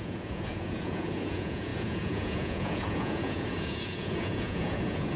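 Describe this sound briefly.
Railroad tank cars of a freight oil train rolling past: a loud, steady rumble of steel wheels on the rails.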